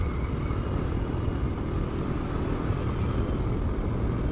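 Dual-sport motorcycle engine running steadily at riding speed on a dirt road, mixed with heavy wind rumble on the microphone.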